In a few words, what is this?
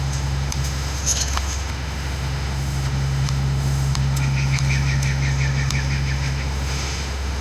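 hum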